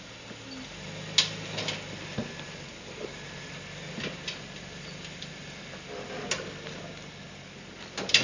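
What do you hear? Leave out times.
Lifted Isuzu Trooper's engine revving under load as it crawls over rock ledges, its pitch rising and falling.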